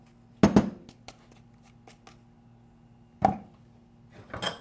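Knocks and clunks of a plastic lawn mower wheel and parts being handled on a workbench: a double knock just under a second in, another near three and a half seconds, and a short clatter near the end.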